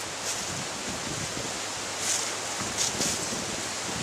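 A stripped nettle stem being pulled along the back of a knife to crush it flat, giving a few soft scraping swishes over a steady hiss of wind and rustling.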